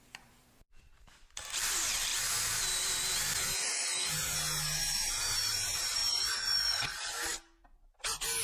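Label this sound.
drill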